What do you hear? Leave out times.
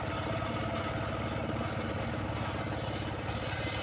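Engine of a home-built circular sawmill running steadily, with the saw blade cutting into a log at times, which makes the sound harsher and higher during the cuts.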